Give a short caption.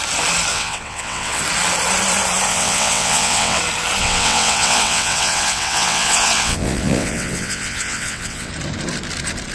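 Plastic toy vehicles pushed by hand along a rough painted concrete ledge: the hard plastic wheels roll and rattle in a steady scraping noise.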